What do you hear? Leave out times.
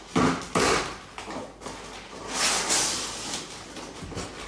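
Cardboard parcel being opened by hand.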